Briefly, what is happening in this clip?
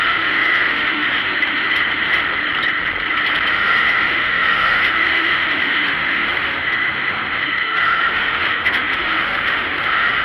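Race car's engine heard from inside the stripped cockpit, running loud and hard, its pitch rising and falling as the driver accelerates and lifts around the track, with the whole cabin full of steady mechanical and road noise.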